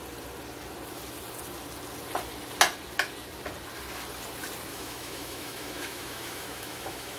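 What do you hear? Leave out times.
Raw chicken pieces being laid into a hot stainless steel skillet of onions and leeks on a gas burner, the pan sizzling steadily.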